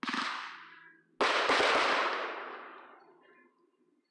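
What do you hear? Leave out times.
Consumer fireworks going off.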